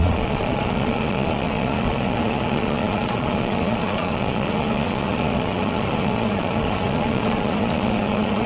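Steady hum and hiss of an electric pedestal fan running, with a low thump right at the start and two light clicks about three and four seconds in.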